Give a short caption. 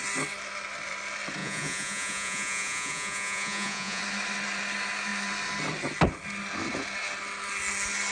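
Electric heat gun running steadily, a hum under a rush of hot air, as it shrinks plastic wrap around a stack of postcards. Sharp knocks.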